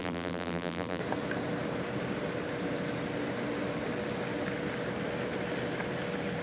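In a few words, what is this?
machinery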